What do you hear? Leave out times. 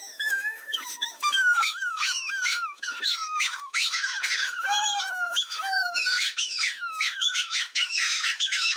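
Two small dogs barking and yapping rapidly in high, squeaky, chipmunk-like voices.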